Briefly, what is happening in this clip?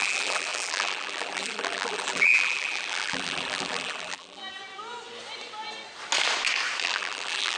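Ice hockey rink sound: sticks and puck clacking against the ice and boards under players and spectators calling out.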